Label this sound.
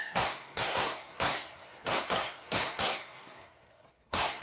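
pistol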